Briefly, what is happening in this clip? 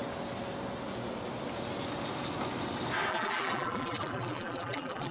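Spatchcocked chicken sizzling steadily on a hot grill grate.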